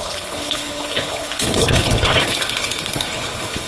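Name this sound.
gas stove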